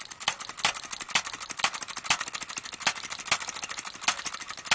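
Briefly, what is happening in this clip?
Homemade Lenoir engine with a wooden cylinder running steadily. It gives a fast, even stream of sharp pops and clatter from its spark-fired strokes.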